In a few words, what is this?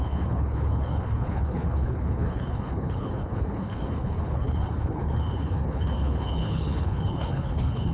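outdoor ambience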